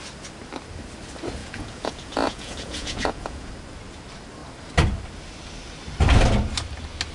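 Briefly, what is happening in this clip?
Scattered soft knocks and rustles of a mame shiba puppy tussling with a plush toy on a blanket.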